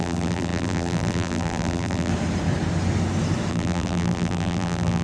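Articulated tracked all-terrain vehicle driving past at low speed, its engine running with a steady low drone.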